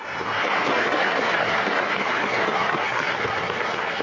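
Audience applauding: dense, steady clapping from a large room of people, cutting in abruptly at the start.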